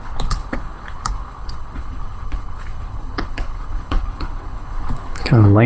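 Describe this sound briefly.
Pen stylus scratching in strokes across a Wacom Intuos graphics tablet, with scattered sharp clicks from keyboard shortcut presses.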